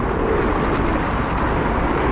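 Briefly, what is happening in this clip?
Pigeons cooing over a steady rush of background noise.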